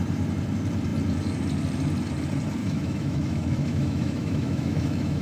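Rice combine harvester's engine running steadily as it harvests, a low, even drone that doesn't change.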